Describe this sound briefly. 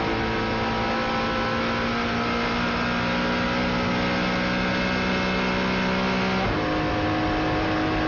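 Porsche Cayman GT4 Clubsport's flat-six engine heard from inside the cockpit, pulling hard at full throttle through the gears.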